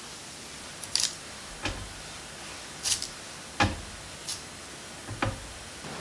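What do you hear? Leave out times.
Kitchen handling sounds. First light metal clicks as a baking tray of scones slides into the oven. After a break, a clattering rustle as the hot tray is handled with oven mitts.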